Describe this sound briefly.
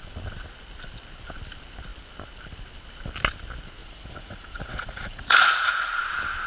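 Handgun shots, each with a short echoing tail.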